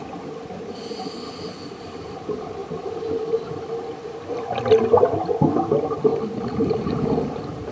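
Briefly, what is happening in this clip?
Scuba diver breathing through a regulator underwater: a short hiss on each of several inhalations, and a rushing burble of exhaust bubbles on the longer exhalations, over a steady low hum.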